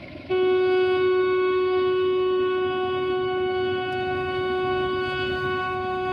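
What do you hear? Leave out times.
060-DA (LDE2100) diesel-electric locomotive with a Sulzer engine running as it approaches.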